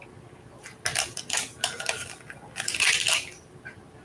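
A pack of buttons being handled: a few clusters of short crinkles and clicks, the first about a second in and the last ending about three and a half seconds in.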